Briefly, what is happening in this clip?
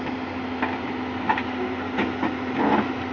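Hyundai tracked excavator's diesel engine running at a steady hum, with sharp metallic clanks and knocks from the machine as it moves.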